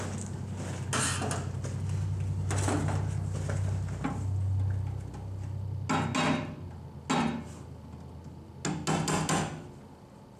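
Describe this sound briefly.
Scattered sharp metal clinks and knocks from tools and parts being handled on a kerosene bullet heater's sheet-metal frame, some in quick clusters of three or four.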